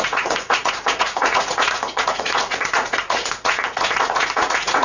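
Audience applauding: many hands clapping together without a break.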